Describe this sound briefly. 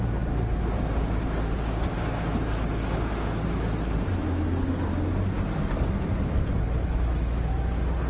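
Sailing yacht's inboard auxiliary engine running at low speed while manoeuvring into a berth, its low steady note shifting a few times as the speed changes.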